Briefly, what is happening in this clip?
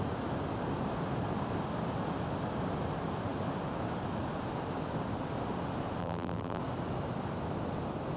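Steady wind rush on an action camera's microphone while riding a motorcycle at road speed, with engine and tyre noise underneath.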